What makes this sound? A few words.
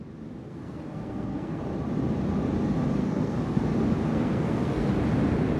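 ocean waves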